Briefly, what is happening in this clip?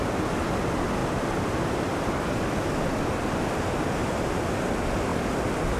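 Creek water rushing steadily through churning whitewater rapids, a loud, even roar with no break.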